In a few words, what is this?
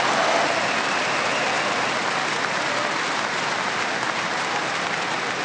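crowd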